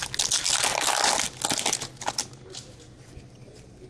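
A hockey card pack's foil wrapper being torn open and crinkled as the cards are pulled out, a dense rustling for about two and a half seconds that then dies away to near quiet.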